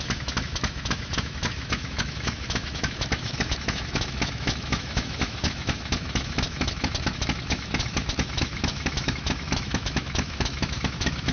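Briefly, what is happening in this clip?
Single-cylinder Yoshida 1.5 hp farm kerosene engine (石油発動機) from around 1925, running at low speed.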